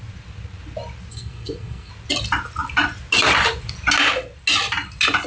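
Water poured into a kadai of sautéed vegetables, then a steel ladle stirring and scraping against the pan, with about seven separate clinks from about two seconds in.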